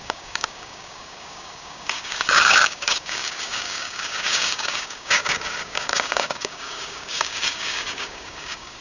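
Crackling and scraping handling noise on the camera's microphone, coming in irregular bursts with a few sharp clicks. The loudest burst is about two seconds in.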